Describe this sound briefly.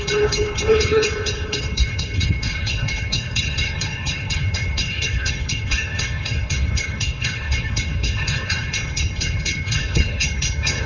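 Steam train hauled by the 0-6-4T tank locomotive Torch Lake running along the line.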